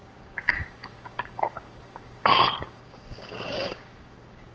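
A person making short breathy hissing noises with the mouth: a loud one about halfway through and a softer, longer one just after, with a few faint clicks before them.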